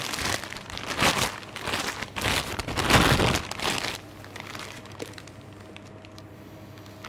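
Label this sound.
plastic bag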